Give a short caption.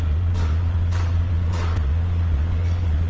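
A steady low engine hum, like a vehicle idling, with scattered sharp metallic clicks and taps.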